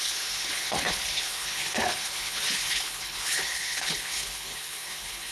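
Pork sautéing in a pan with garlic and onion: a steady sizzle, with a utensil knocking and scraping against the pan four times, about a second apart.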